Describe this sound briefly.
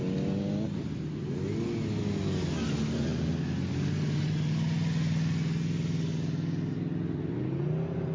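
Several sportbike engines revving and accelerating away one after another, the pitch rising and falling with each throttle blip and gear change.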